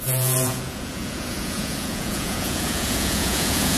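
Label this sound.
freight train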